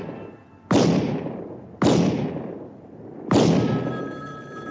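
A string of loud gunshots, roughly one a second, each ringing off over most of a second. Under the shot about three and a half seconds in runs a steady high ringing tone.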